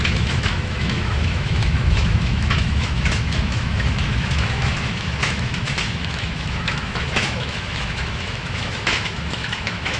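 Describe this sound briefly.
Hailstorm: rain and hailstones pelting the ground in a dense, steady patter with many sharp ticks of stones striking, over a low rumble.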